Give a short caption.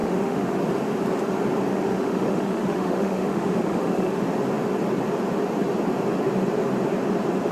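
Steady cabin noise of a McDonnell Douglas MD-83 airliner in flight, heard from a forward seat: the rush of airflow over the fuselage with the drone of its tail-mounted Pratt & Whitney JT8D turbofans.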